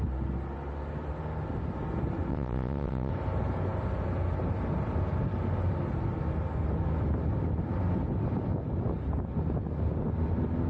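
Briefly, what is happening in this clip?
Renault Koleos engine running as the SUV is driven, its note rising and falling several times with the throttle over a steady low rumble, with wind noise on the microphone.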